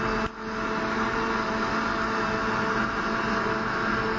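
Electric kitchen blender running steadily, blending dragon fruit with water and honey into juice. It dips briefly with a click about half a second in, then is switched off near the end.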